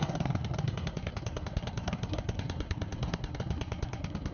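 Huskee riding lawn mower engine running steadily right after being jump-started, with a rapid, even firing beat.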